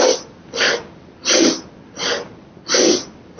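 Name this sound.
breathing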